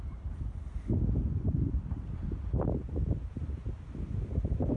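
Wind buffeting a phone's microphone: an irregular low rumble that gusts louder about half a second in and again near the end.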